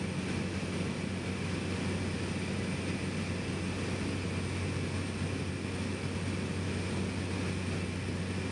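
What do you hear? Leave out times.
Steady, loud drone of a small propeller plane's engine and propeller, with a deep hum at its core.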